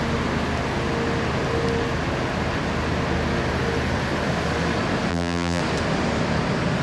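Caterpillar 340F long-reach excavator's diesel engine running steadily under heavy machinery noise, with a faint steady tone that comes and goes.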